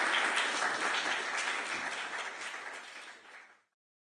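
Audience applauding, the clapping fading gradually and then cutting off abruptly a little before four seconds in.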